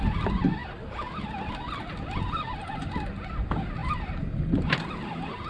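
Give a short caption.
A low, uneven rumble and rush on a fishing boat at sea.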